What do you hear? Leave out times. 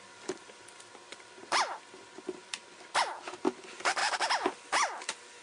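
Cordless impact driver running in short bursts, each rising in pitch as the motor spins up, backing bolts out of an outboard powerhead's crankcase. Between bursts, sharp clicks and clinks of metal bolts and parts being handled and set down.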